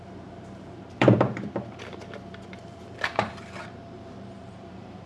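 Hard plastic knocks and clatter as the top cover of a 1975 Poulan Wood Shark chainsaw is worked loose and lifted off: a sharp clatter about a second in, a few light clicks, then a smaller knock about three seconds in.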